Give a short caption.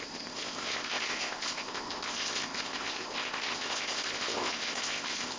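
Clear plastic bag crinkling as small shrimp are shaken out of it onto a pizza's toppings. It comes in two spells.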